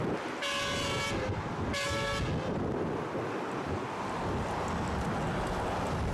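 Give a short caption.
Convair 580's Allison turboprop engines running as the airliner lands, over steady highway traffic noise.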